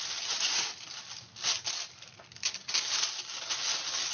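Close rustling, crinkling and clattering of things handled on a kitchen counter, in quick irregular crackles with a short lull in the middle.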